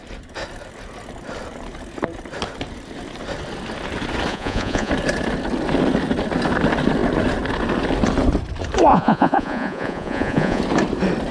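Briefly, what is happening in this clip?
Cannondale Trail SL4 mountain bike rolling down a rough dirt and rock trail.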